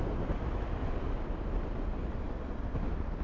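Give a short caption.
Yamaha Ténéré 700 motorcycle being ridden, its parallel-twin engine running steadily under heavy wind rush on the microphone.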